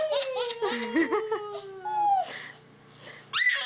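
Baby girl laughing: a run of giggles that trails off after about two and a half seconds, then a short high-pitched squeal near the end.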